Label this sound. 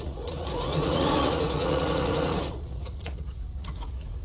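sewing machine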